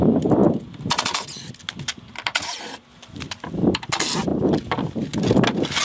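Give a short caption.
Irregular knocks, scrapes and footsteps on gravel as a plywood panel is handled and pulled away from a wooden frame.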